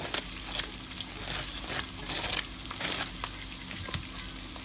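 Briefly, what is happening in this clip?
Table knife scraping butter across the crisp surface of toasted bagel halves: repeated, irregular scratchy rasps with an occasional sharp click.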